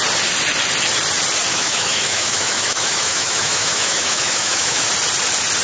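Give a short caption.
Rocky mountain river running high after heavy rain, its white water rushing and churning over boulders in a loud, steady rush.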